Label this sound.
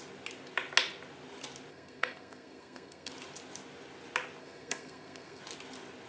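stones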